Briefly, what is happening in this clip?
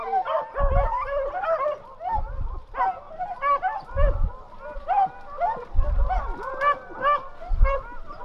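A pack of beagles baying on a rabbit's track, many voices overlapping without a break.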